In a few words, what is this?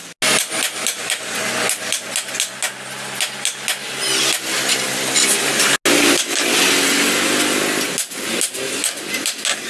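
hammer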